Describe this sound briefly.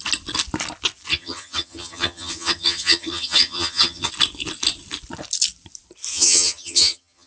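Close-miked chewing and crunching of spicy mala hot pot: vegetables, noodles and fish cake.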